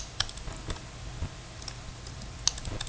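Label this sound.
computer mouse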